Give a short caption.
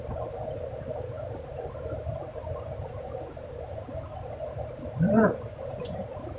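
Fast river water running steadily over rocks and through rapids.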